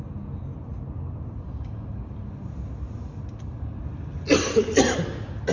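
Three loud coughs in quick succession, about four seconds in, over a steady low rumble.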